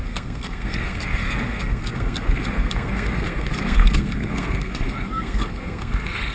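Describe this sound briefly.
A horse's hoofbeats as it moves at pace over grass and gravel, heard from a rider-mounted action camera, with a steady wind rumble on the microphone and irregular knocks throughout.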